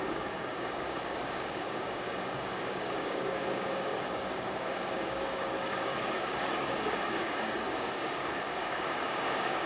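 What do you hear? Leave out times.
Steady wash of gentle Gulf of Mexico surf, with a faint hum now and then.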